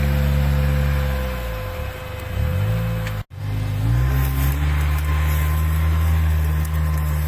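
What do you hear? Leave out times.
Off-road vehicle engine running at steady high revs under load.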